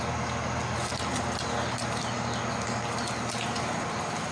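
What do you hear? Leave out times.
Puppies suckling from their mother, with scattered short wet smacking clicks.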